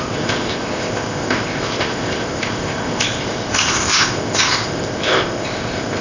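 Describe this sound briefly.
Close-miked eating sounds: small wet mouth clicks and chewing.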